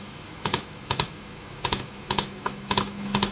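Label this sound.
computer mouse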